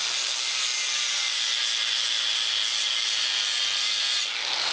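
Handheld electric angle grinder with a 40-grit abrasive sanding disc grinding a cut-off bracket stub down on a metal motorcycle frame tube. It makes a steady, loud grinding hiss with a high whine in it, easing slightly near the end.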